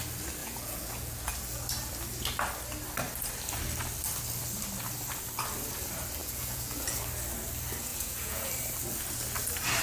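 Chopsticks and tableware clicking and clinking at a meal, about ten scattered sharp taps against plates, bowls and the grill. The taps sound over a steady low hum.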